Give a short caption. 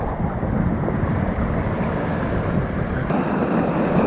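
Broken surf and foaming whitewater rushing and sloshing around a camera at water level, with wind buffeting the microphone as a steady noise.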